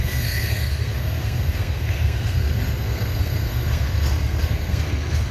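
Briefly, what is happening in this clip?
Loaded double-stack container well cars of a freight train rolling past at slow speed, a steady low rumble of steel wheels on rail.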